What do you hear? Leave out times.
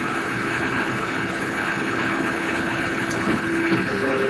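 Hobby CNC router's axis drive motors whining steadily as the machine homes its axes one at a time.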